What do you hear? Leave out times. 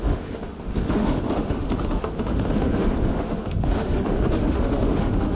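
Mountain bike ridden over rocks and roots: steady tyre noise with many small knocks and rattles from the bike, under wind rumble on the microphone.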